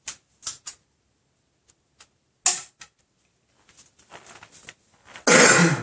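Handling noise from an archer's release aid at the bowstring: a few light clicks, one sharper click near the middle, and a flurry of small ticks. About half a second before the end comes the loudest sound, a half-second rasp as the release's wrist strap is fastened.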